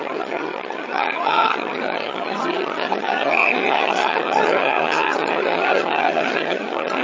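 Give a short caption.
Indistinct chatter and calls from spectators and players on the ground: a steady babble of voices with a few louder shouts now and then.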